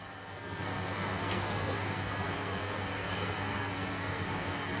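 Gas cooker burner running under a pot, a steady rushing noise with a low hum, building over the first second as the flame comes up; it is heating the grain mash for mash-out.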